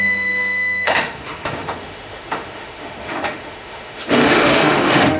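Oven timer beeping one long, steady tone, which signals that baking is done, cut off by a click as the oven door opens. A few clicks and knocks follow, then a metal baking tray scrapes out along the oven rack rails for about a second, the loudest sound here.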